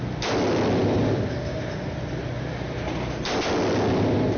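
Two shots from a 5.56/.223 AR-15 rifle, about three seconds apart. Each rings on for about a second in the echo of an indoor shooting range.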